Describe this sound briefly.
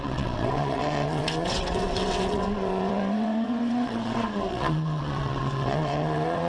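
Rally car's engine heard from inside the stripped cockpit, pulling hard with its revs climbing and dropping through gear changes.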